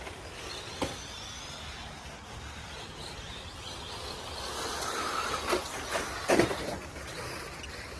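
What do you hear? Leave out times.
Electric 1/10-scale RC rally cars passing close on a loose dirt track.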